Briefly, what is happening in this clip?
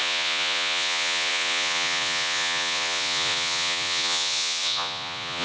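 Angle grinder with a metal cutting disc running at full speed while a steel piece is forced against it: a steady harsh grinding hiss over a low motor hum, starting abruptly.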